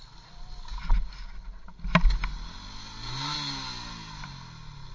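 Motorcycle engine running at low revs, picked up by a helmet camera, with two sharp knocks about one and two seconds in; near the middle the engine's pitch rises and falls once.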